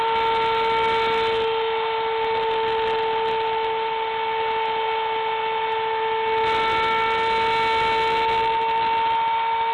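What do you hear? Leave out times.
Router spindle of a homemade CNC mill running at high speed while engraving lettering into a wooden board: a steady high whine over the hiss of cutting.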